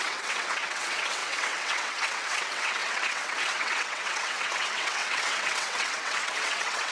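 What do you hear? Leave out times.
Audience applauding steadily, greeting a singer as she walks onto the stage.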